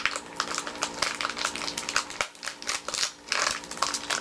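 Snack packaging crinkling and crackling as it is handled and opened, with many short irregular clicks.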